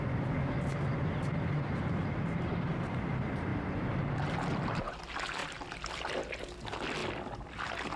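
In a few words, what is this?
street ambience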